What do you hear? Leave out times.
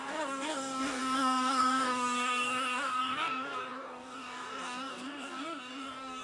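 Radio-controlled racing boat's motor running flat out with a steady high-pitched drone.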